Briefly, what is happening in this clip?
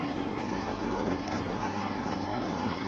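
Arçelik 3340SJ front-loading washing machine starting a wash turn. After a short knock.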